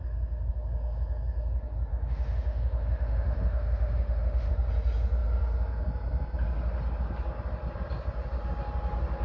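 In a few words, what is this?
diesel locomotive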